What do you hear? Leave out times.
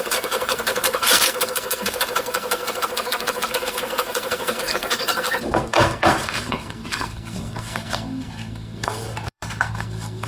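Epson L360 inkjet printer printing the reverse side of a manually duplexed sheet: the mechanism runs with rapid rhythmic ticking and a steady whir.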